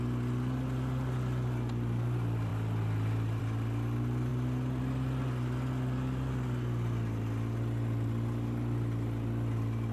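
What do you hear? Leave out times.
Polaris Sportsman 700 Twin ATV's twin-cylinder engine running at low speed.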